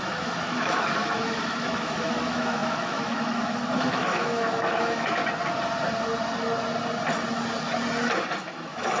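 Hyundai 220 excavator working, its diesel engine and hydraulics running with a steady hum and whine. Several sharp clanks come through as the bucket strikes rock and broken concrete, the loudest about eight seconds in.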